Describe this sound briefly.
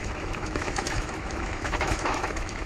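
Mountain bike riding over rough ground: a steady rumble of tyres and wind on the camera, with frequent small rattles and knocks from the bike.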